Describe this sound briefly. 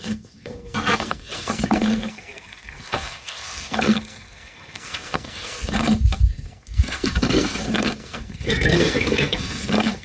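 Long thin wooden rolling pin rolling and knocking on a round wooden board as flatbread dough is rolled out, in irregular bursts of rubbing and light knocks.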